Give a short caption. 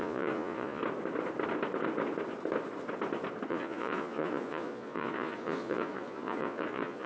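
Fireworks display heard from a distance: a dense run of sharp pops and crackles.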